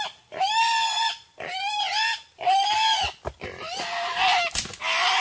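Young wild boar squealing: a run of about five fairly faint, high, drawn-out squeals, each under a second long, turning hoarser and rougher near the end.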